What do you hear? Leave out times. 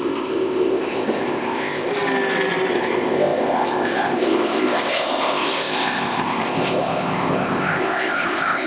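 Vintage race cars running on track, several engines at once, their pitch repeatedly climbing and dropping back as they rev.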